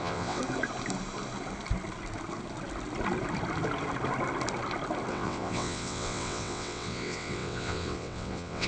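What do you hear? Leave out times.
Underwater sound of a scuba diver breathing through a regulator: a steady rushing hiss.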